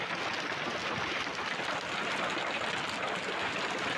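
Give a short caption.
Hailstorm.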